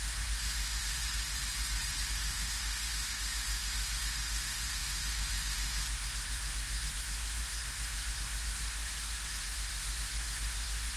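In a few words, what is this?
film projector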